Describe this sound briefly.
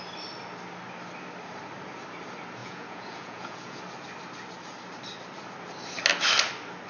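Charcoal pencil rubbing and scratching across drawing paper in soft shading strokes, over a steady low hum.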